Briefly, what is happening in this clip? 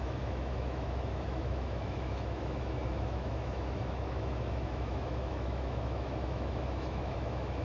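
Boeing 757 cabin noise during the climb after takeoff: a steady low engine drone with a rush of air and a few faint steady tones above it.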